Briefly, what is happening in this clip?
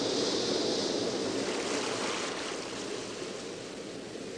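Ocean surf.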